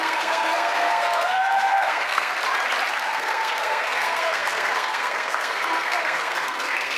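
Theatre audience applauding steadily, with a few voices calling out among the clapping.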